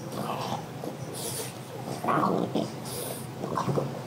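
French bulldog breathing noisily and chewing a rubber flip-flop, in short irregular bursts, the loudest a little past two seconds in.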